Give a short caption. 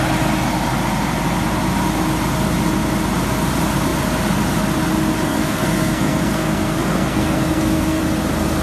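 Hurricane stand-on leaf blower running steadily, its engine hum under a steady whine from the blower fan, as it blows a mat of wet leaves.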